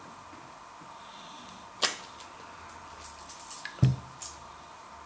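A few short clicks of a plastic squeeze bottle of Sriracha chilli sauce being handled and squeezed, then a dull thump about three and a half seconds in as the bottle is set down on the worktop.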